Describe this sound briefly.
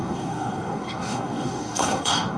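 Utensils clinking and tapping against a stainless steel plate as ingredients are added to a heap of puffed rice: a few sharp clinks spread out.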